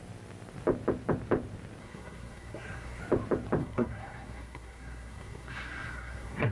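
Knocking on a wooden cabin door: four quick raps, a pause, four more quick raps, then two heavier knocks near the end.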